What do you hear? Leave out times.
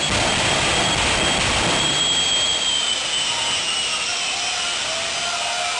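Jet-powered semi truck's jet engine roaring with a high turbine whine while flames shoot from its stacks.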